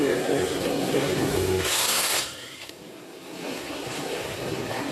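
Handheld power tool motor running steadily for about two seconds on an engine bolt, ending in a short, loud burst of noise; afterwards quieter clinks of tools on the engine case.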